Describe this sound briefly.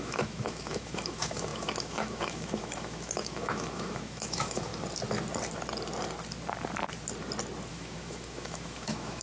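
Close-miked chewing and mouth sounds of someone eating cheese-filled hamburg steak, potato salad and rice, with many short sharp clicks.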